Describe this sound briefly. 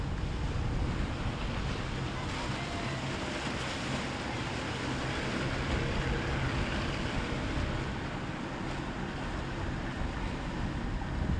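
Wind on the microphone over the steady wash of water churned up by passing motorboats' wakes, with the low hum of their engines underneath.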